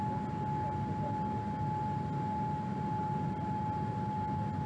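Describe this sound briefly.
Cabin noise inside a Boeing 787-8 in its climb: a steady low rumble from the Rolls-Royce Trent 1000 engines and the airflow, with one steady high whine above it.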